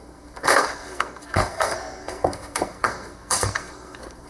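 The hard plastic base of a Nesco food dehydrator being handled and turned over with a metal tool in hand, making a string of irregular clicks and knocks, two of them duller thumps.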